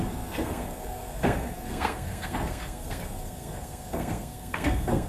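Footsteps clanking irregularly on a paint booth's steel floor grating, over the steady hum of the booth's ventilation.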